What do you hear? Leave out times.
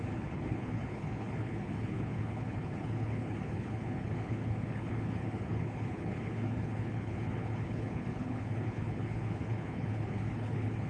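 Steady cabin noise of a jet airliner with its turbofan engines idling on the ground, heard from inside the cabin: an even rush over a low hum that does not change.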